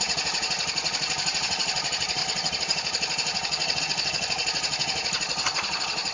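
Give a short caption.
Ryobi (MTD) 29cc four-stroke string-trimmer engine fitted with a wooden propeller, hand-flipped with a few clicks and short bursts.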